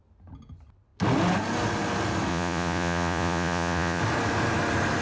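Countertop blender switching on about half a second in and running at speed, a loud steady motor whine with churning, blending a runny muffin batter of eggs, oil, peaches and sugar.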